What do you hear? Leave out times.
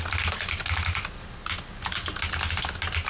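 Typing on a Leopold FC750R mechanical keyboard with clicky Cherry MX Blue switches, their springs freshly lubricated.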